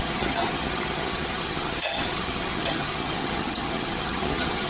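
Metal spoon knocking and scraping against a clay handi while rice is spooned into it: one sharp clack about two seconds in and a few light taps, over a steady background hum.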